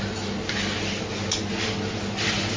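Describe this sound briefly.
Metal scoop scraping and knocking against a large aluminium cooking pot as cooked biryani rice is lifted out.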